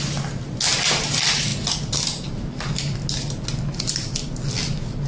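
Aluminium foil crinkling and crackling under the fingers as the foil armature of a small dog sculpture's head and neck is squeezed and taped, in quick irregular crackles that are loudest about half a second in.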